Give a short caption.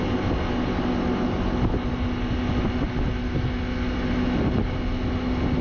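Small Honda scooter's engine running at a steady cruising speed, with wind rushing over the microphone.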